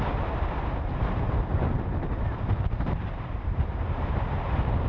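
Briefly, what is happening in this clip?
Wind buffeting a camera microphone: a loud, steady low rumble and rush with no letup.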